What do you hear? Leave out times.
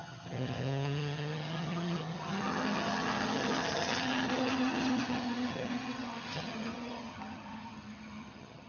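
Toyota Corolla FX-GT's 4A-GE twin-cam four-cylinder engine revving hard, its pitch climbing and dropping again and again as the driver accelerates and lifts between corners. Tyres squeal in several bursts as the car slides through the turns on the autocross course.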